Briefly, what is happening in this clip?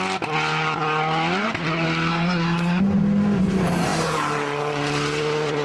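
Rally cars driven flat out on a tarmac stage: engines revving hard and climbing in pitch through the gears, dropping at each shift, with frequent sharp cracks and some tire squeal.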